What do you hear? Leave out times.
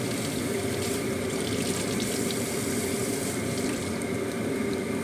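Scrambled egg frying in a hammered wok, a steady sizzle over a constant low mechanical hum.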